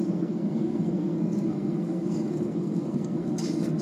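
Steady cabin noise of a Boeing 737-800 taking off: its CFM56 turbofan engines and the rush of air over the fuselage, heard from inside the cabin. A few brief faint rustles sound over it, the clearest shortly before the end.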